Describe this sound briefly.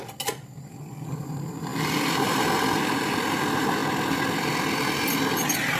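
A few sharp metal clinks as locking pliers are handled.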